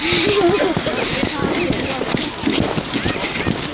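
People's voices talking outdoors, mostly in the first second, mixed with a scatter of short, sharp clicks that are irregularly spaced throughout.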